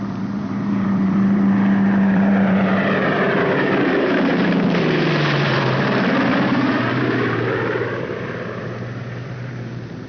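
Propeller airplane flying low overhead. Its engine note swells, drops in pitch about halfway through as it passes, and then fades away.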